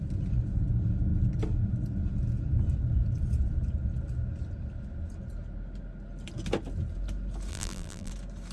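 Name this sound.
car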